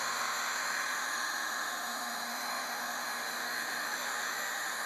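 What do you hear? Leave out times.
Nitro RC helicopter in a scale MD 530 body in flight: its small glow engine and rotors run at one steady pitch, swelling and easing slightly in loudness as it moves about.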